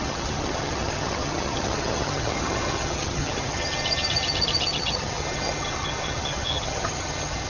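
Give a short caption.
Steady outdoor background hiss with a few low bumps.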